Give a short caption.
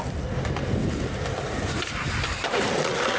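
Skateboard wheels rolling over concrete and asphalt, with several sharp clacks of the board hitting the ground.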